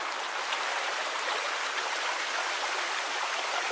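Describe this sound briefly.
Rushing water of a forest stream.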